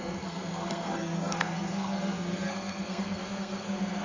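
Indistinct chatter of several voices over a steady low hum.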